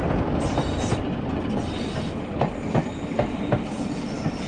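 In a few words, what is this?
train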